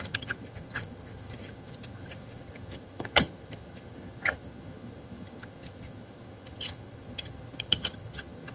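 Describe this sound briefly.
Hands squeezing and pulling apart red slime.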